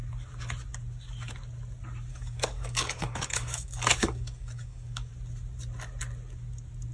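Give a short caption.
Paper sticker sheets rustling and crinkling as they are handled, with stickers being peeled off their backing in short, scattered bursts. A steady low hum runs underneath.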